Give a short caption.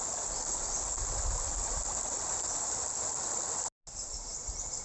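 Tropical forest insects shrilling steadily at a high pitch, with many small flickering chirps in the chorus.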